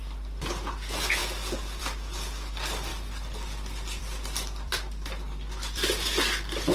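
Dry gum leaves crinkling and rustling as they are stripped from their twigs by hand and dropped into plastic enclosures. The rustle is irregular and light, with a few sharp crackles.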